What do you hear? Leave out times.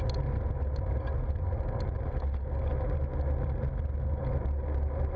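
Wind buffeting the microphone of a GoPro on a moving bicycle: a loud, steady low rumble, with road noise and small knocks from riding over the surface.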